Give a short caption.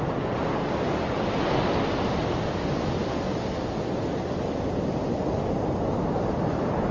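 Small ocean waves breaking and washing up a sandy beach, a continuous surf wash.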